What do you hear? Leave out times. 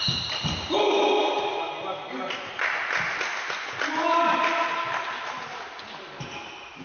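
Table tennis ball bouncing and pinging in a reverberant sports hall.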